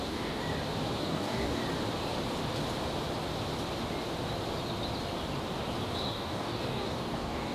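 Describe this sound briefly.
Steady outdoor ambient hiss with a few faint, short bird chirps scattered through it.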